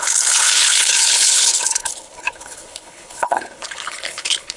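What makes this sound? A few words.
pasta pot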